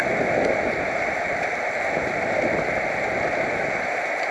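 Wind rushing over a helmet-mounted camera's microphone on a road bike at race speed: a steady, even rush of noise.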